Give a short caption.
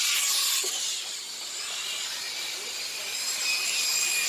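Radio-controlled model racing trucks and cars running laps on an asphalt track, their motors and drivetrains whining high, the pitch rising and falling as they speed up and slow down.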